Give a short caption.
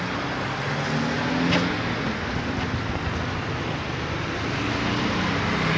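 Street traffic passing close by.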